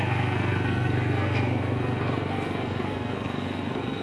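A steady low engine hum over a background haze, easing off a little after about two and a half seconds.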